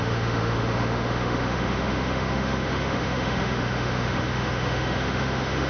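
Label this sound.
motorcycle engine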